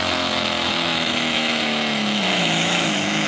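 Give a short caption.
Super stock pulling tractor engines at full throttle dragging the weight sled. A red International Harvester's engine holds a steady high pitch.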